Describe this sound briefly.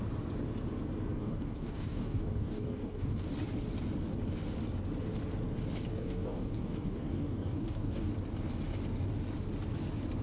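Inside a moving minibus: the engine and tyres make a steady low rumble.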